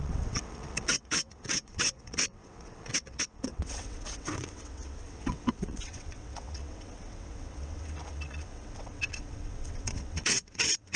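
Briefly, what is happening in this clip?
Pneumatic impact wrench fired in short bursts on wheel bolts.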